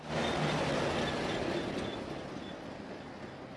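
An old pickup truck driving on a road, its engine running and its loaded bed rattling, the sound easing off steadily as the truck pulls away.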